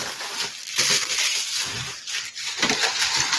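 Plastic wrapping crinkling and paper rustling as a pack of A4 paper is unwrapped and handled. There are uneven crackles throughout, with no clear strokes.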